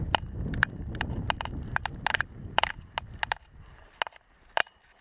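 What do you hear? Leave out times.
Mountain bike rolling down a dirt-and-gravel trail: rumble of tyres and wind on the microphone, with sharp, irregular rattling clicks from the bike over the bumps.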